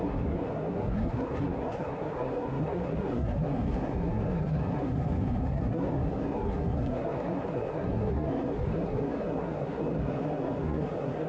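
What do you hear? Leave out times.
Scania N94UD double-decker bus heard from inside the passenger saloon while under way: the engine runs at a steady drone, with a few held tones over a dense rumble of road and body noise.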